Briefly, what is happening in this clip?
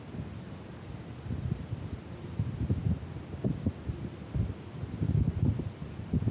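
Wind rushing over a moving bicycle's camera microphone, a steady hiss with irregular low buffeting thumps.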